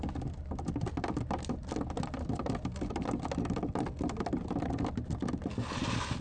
Sidi Ifni, Port, Fishing Port 1
Africa, Sidi Ifni, port, fish